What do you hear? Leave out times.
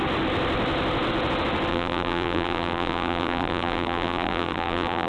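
Antique Jacobsen two-stroke engine running steadily.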